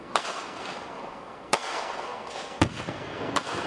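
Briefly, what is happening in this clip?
Aerial fireworks shells bursting: six sharp bangs, irregularly spaced.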